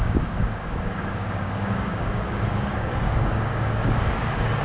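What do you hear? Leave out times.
Car on the road: steady engine hum and road noise.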